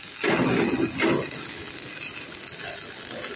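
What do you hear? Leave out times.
MIG welding arc crackling steadily as a weld is run on a steel pipe.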